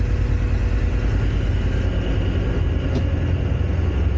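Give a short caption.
Diesel engine of an HST (Class 43) power car running under power, heard from inside its driving cab as a steady low drone and rumble, with the train's running noise along the track.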